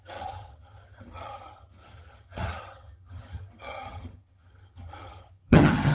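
A man breathing hard in quick, short gasps after a set of decline push-ups. Near the end comes a louder thump and scrape as a chair is set down on the floor.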